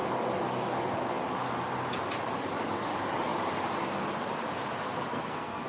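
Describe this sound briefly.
Road traffic on a city street.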